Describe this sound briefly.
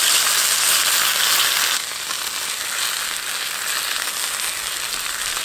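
Food frying in a pan, a steady sizzle with a few sharp pops.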